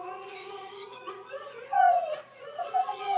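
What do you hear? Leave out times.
Siberian husky howling and whining in long, wavering notes that slide up and down, mixed with other huskies' howls played back from a video.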